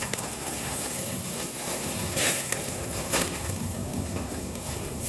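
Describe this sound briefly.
Pork belly sizzling over a charcoal grill with flames flaring up through the grate, with a few sharp clicks and pops as steel tongs move the meat on the grate.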